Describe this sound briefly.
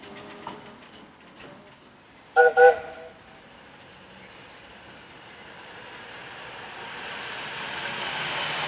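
Small steam shunting locomotive at work.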